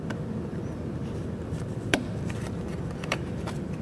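Small aftermarket silk-dome tweeter being pressed into a plastic car-door trim panel: one sharp plastic click a little past halfway, with a few fainter clicks and handling noise over a steady low background hiss.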